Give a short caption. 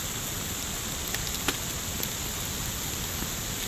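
Campfire of burning logs crackling, with a few scattered sharp pops over a steady hiss of water from rain and a flooded river.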